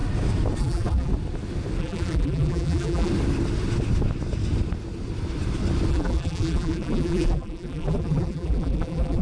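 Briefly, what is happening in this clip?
CSX freight trains rolling past: the steady rumble and rattle of freight cars on the rails.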